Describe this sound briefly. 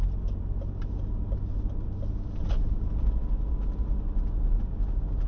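Road noise inside a moving car: a steady low rumble of engine and tyres.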